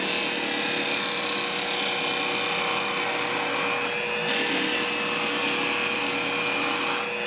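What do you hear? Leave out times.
Homemade disc sander driven by a circular-saw motor, running with a steady whine while pine is pressed against the sanding disc.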